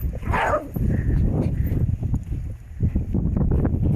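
A small dog gives one short bark about half a second in, over a steady low rumble.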